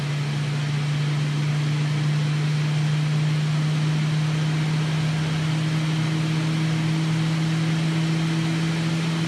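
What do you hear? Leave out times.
SP-T156 benchtop centrifuge spinning up: a steady motor hum that rises slowly and evenly in pitch as the rotor accelerates from about 1,700 to 2,500 rpm.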